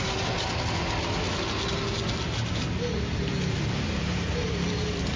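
Steady low rumble of road traffic on the street, with a few faint light clicks.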